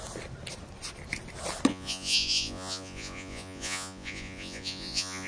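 Plastic parts of a phone tripod being handled and fitted together: scattered clicks and rustles.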